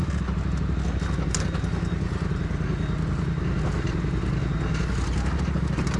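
Polaris RZR Turbo side-by-side's engine running steadily under load in a low gear as it crawls up rock, heard from the driver's seat, with scattered clicks and rattles.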